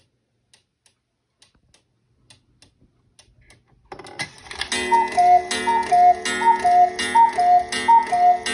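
Carved cuckoo clock ticking faintly, then, once its minute hand is turned to the hour, calling the hour: repeated two-note "cu-ckoo" calls from its bellows pipes, high then low, about every 0.7 seconds, each with a strike on the gong that rings on between calls.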